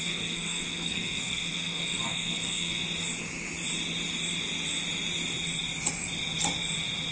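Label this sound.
high-pitched tone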